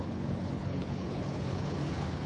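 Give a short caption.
Street traffic: a motor vehicle engine running steadily, its low note shifting a little in pitch.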